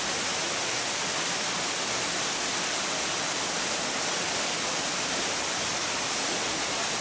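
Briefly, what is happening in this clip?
Steady, even hiss of water, strongest in the highs.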